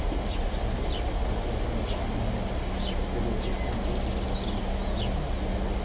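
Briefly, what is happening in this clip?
Outdoor ambience.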